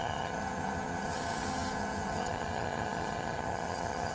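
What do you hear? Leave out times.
Home-built pick-and-place machine running a production cycle.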